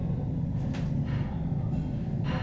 Beera Meiselsa, Kraków, Polska - Chalka Restobar restroom
restroom in the back of the bar with a very noisy air outlet. the place was very busy thus many conversations can be heard as well as sounds from the kitchen, mainly used dishes being washed. (roland r-07)
województwo małopolskie, Polska, July 2022